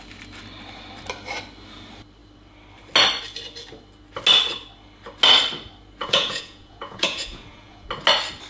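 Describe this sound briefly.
Crockery and cutlery being handled: scattered light clinks.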